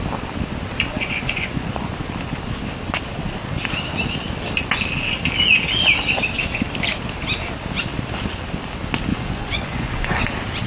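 Small birds chirping in short clusters, with a few sharp clicks in between.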